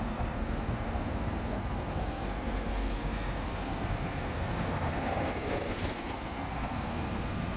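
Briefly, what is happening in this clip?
Vintage yellow electric street tram running on its rails, heard from inside the car.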